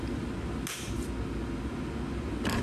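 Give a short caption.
Steady low background rumble with a few short knocks and clicks scattered through it, like a phone being handled.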